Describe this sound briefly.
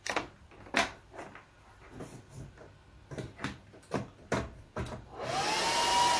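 Scattered clicks and knocks as the power cord is plugged into an HPE Aruba 6100 network switch.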